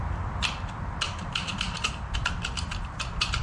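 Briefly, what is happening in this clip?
Flat-blade screwdriver prying a knockout out of a plastic electrical box.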